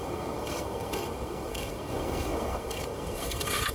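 Knife peeling a green apple: faint short slicing strokes through the skin about every half second, coming faster near the end.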